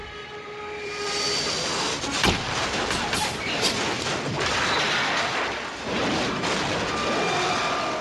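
A loud, sustained rushing noise with one sharp bang about two seconds in and a few smaller cracks after it; it cuts off suddenly at the end.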